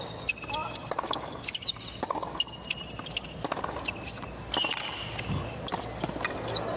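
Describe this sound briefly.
Tennis ball struck by rackets and bouncing on a hard court during a serve and rally.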